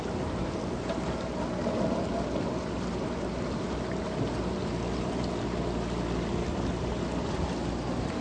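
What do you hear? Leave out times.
Diesel engine of a JCB backhoe loader running steadily, under a constant rushing noise.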